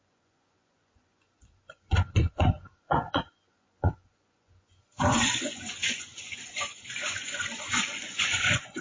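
A few sharp clattering knocks, then a kitchen tap running water into the sink for about four seconds before it is shut off abruptly.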